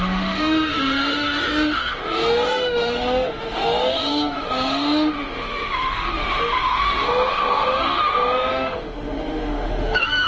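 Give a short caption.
Rear-wheel-drive cars doing donuts on wet asphalt.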